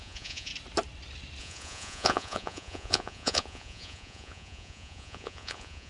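Sharp clicks and taps from handling a baitcasting rod and reel: one about a second in, then a cluster between two and four seconds in. They sit over a steady low hum.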